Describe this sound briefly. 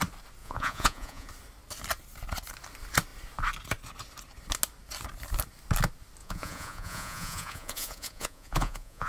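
Trading cards and thin clear plastic card sleeves being handled: a scatter of faint plastic rustles and crinkles with light taps of cards.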